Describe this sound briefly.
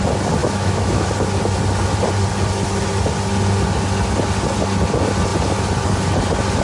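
Small launch's outboard motor running steadily under way.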